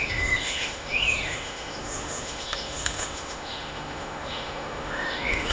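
Small birds chirping and twittering in quick repeated calls, with a few sharp snips of small scissors cutting green onion shoots.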